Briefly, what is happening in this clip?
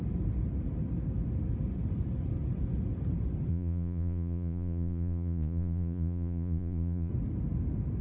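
Steady low rumble of an airliner's cabin on approach to land, engines and airflow over the extended flaps heard from inside.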